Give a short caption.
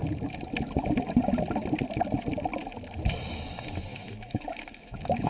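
Scuba breathing heard underwater through a camera housing.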